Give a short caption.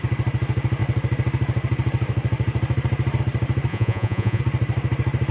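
Motorcycle engine running steadily at low speed: an even, rapid low putter.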